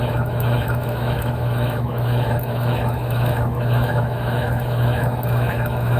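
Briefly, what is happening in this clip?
Consul 16 kg top-load washing machine agitating a load in water, with a steady low motor hum and the sloshing of water and clothes in the drum.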